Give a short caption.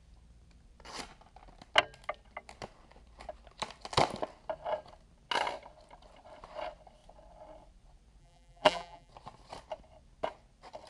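Clear plastic blister packaging being cut and pulled apart by hand, crinkling and crackling, with many sharp clicks and knocks as the stiff plastic, cardboard and tool are handled.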